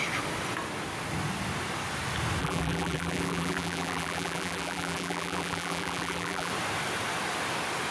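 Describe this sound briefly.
Heavy rain pouring down in a thunderstorm, a steady, even hiss.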